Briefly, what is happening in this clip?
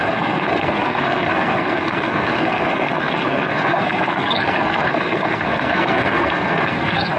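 Gently trickling, babbling water, steady and unbroken.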